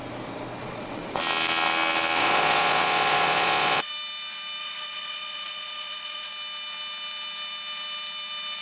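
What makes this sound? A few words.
welding arc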